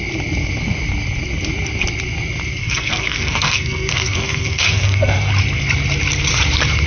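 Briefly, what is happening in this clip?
Water splashing and sloshing as a plastic basketful of small fish is dipped and swished in the water to rinse them.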